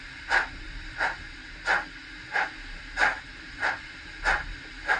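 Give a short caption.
Rapido Stirling Single model steam locomotive's onboard sound chuffing in time with its synchronised smoke puffs, a short hiss on each beat.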